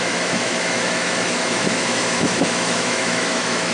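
A 2006 Guardian 4-ton central air conditioner's outdoor condensing unit running: a steady whoosh from the condenser fan over the hum of its Bristol compressor, with a few faint knocks about two seconds in.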